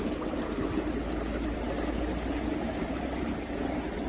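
Shallow, rocky creek water flowing and trickling steadily.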